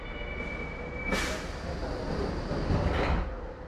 Napoli. Metro, Linea 1, stazione Museo.
Subway in Napoli, line 1. From Museo to Materdei stations.
Naples, Italy, 12 August 2010